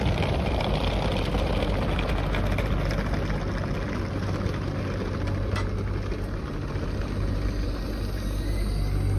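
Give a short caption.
Renfe electric commuter train at a platform, giving a steady low hum.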